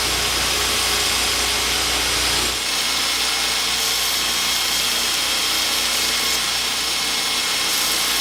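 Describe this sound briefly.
Electric belt grinder running, its abrasive belt over a contact wheel grinding steel mosaic Damascus tiles held against it, a steady grinding that grinds the forge scale off the steel.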